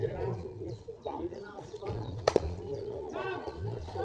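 A bat hitting a slowpitch softball: one sharp crack about two and a half seconds in, heard over people talking.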